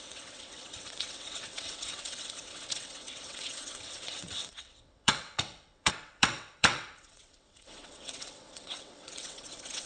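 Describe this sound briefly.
Wire balloon whisk beating a butter and egg mixture in a glass mixing bowl.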